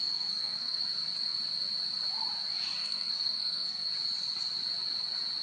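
Steady high-pitched insect drone, one unbroken buzz held level throughout, over a soft hiss.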